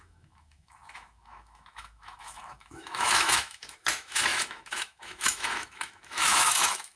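Brass key and small brass lock core handled together, with light metal clicking and two louder scrapes about three and six and a half seconds in as the key is worked into the American Lock 1100 core.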